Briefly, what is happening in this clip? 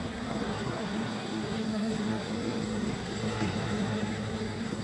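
Tricopter's three electric motors and propellers whining steadily, heard from the camera on board, the pitch wavering a little with throttle.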